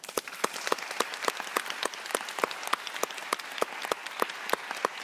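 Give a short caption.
Audience applauding.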